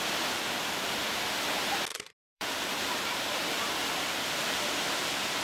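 Waterfall's steady rushing noise, cutting to total silence for about a third of a second a couple of seconds in.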